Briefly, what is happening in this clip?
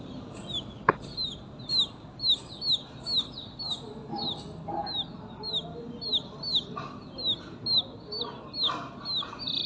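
Newly hatched Light Sussex chick peeping continuously.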